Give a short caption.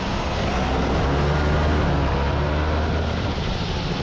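Rotax kart's two-stroke engine heard from the driver's seat, its revs climbing and dropping again and again as it accelerates out of corners and lifts off for the next ones, over a steady hiss.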